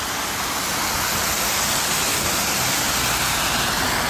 Soundscapes > Urban
City bus engine and passenger transport vehicle. Low-frequency diesel engine rumble with intermittent acceleration. Air-brake hiss during stopping, subtle vibrations from the chassis, tire noise rolling over asphalt. Occasional mechanical rattling and distant urban ambience such as traffic and wind. Recorded on iPhone 15 in Tampere. Recorded on iPhone 15 outdoors at a city bus stop on a busy urban street, close to the curb as the bus arrived, idled, and departed. Used for study project purposes.
vehicle, bus, transportation